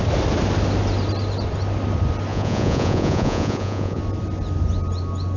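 Small waves breaking and washing up a sandy shore, with wind on the microphone; the wash swells to its loudest about halfway through. A bird gives a quick series of rising chirps about a second in and again near the end, over a steady low hum.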